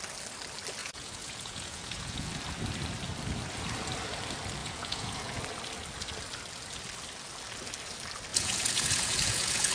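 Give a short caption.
Rain and runoff water: a steady hiss of rain with water splashing on pavement and pouring in a stream off a roof edge. The sound changes abruptly a few times.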